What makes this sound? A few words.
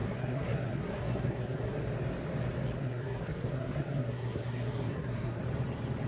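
excavator engine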